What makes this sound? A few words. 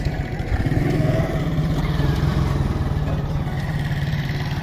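motorcycle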